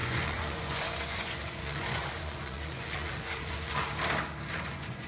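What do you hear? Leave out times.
Compact track loader's diesel engine running under load with its Gyro-Trac 500 HF high-flow mulching head grinding brush: a steady drone under a rushing hiss of wood being shredded.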